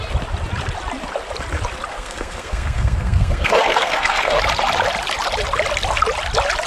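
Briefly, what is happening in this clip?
Shallow river water trickling and splashing over rocks.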